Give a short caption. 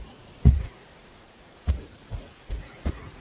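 Pen or stylus knocking on a writing surface close to the microphone while an equation is written out: about eight irregular dull knocks.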